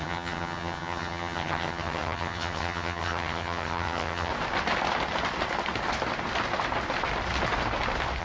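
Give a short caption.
Steady rain pattering on a surface, a dense hiss flecked with individual drop ticks.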